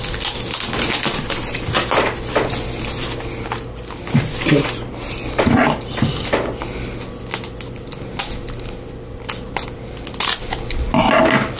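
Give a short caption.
Paper and plastic packaging being handled and unwrapped, a continuous crinkling with louder irregular rustles scattered through.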